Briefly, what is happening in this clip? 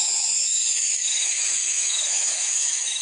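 Insects chirping: a steady high drone with a faint, regular pulsing beneath it.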